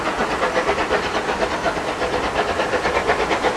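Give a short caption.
A steam train running.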